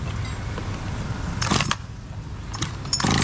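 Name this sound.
chainsaw starter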